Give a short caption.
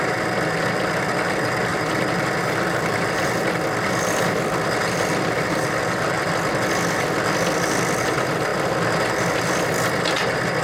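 Small Grizzly benchtop drill press switched on and running steadily at its fastest belt speed, spinning a flap wheel in its chuck.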